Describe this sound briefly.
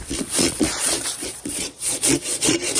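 Silky Outback BigBoy folding saw cutting through deadfall branch wood: quick back-and-forth strokes in several runs with short pauses.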